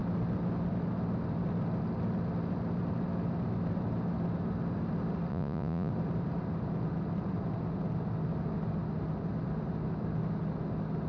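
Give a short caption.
Supermarine Spitfire's V12 piston engine and propeller droning steadily in cruising flight, heard from inside the cockpit.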